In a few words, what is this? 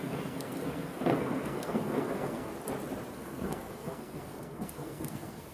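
thunderstorm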